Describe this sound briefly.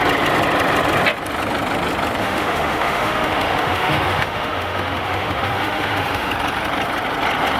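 Wheeled tractor's diesel engine running as the front-loader tractor drives away along a sandy dirt track.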